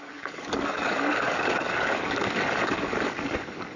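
Electric scooter rolling off over dry dirt and gravel, its tyres crunching with scattered small clicks of grit. The sound grows over the first second, then fades as it moves away.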